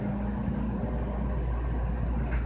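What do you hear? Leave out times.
JR West 225-5100 series electric commuter train moving slowly, heard from inside near the cab: a steady low rumble.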